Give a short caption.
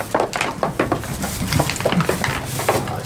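Goats bleating amid a run of sharp, irregular knocks and clatters, like hooves on the shed's wooden boards.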